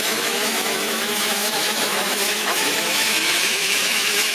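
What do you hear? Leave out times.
85 cc two-stroke motocross bikes racing, several engines revving up and down as riders pass and climb.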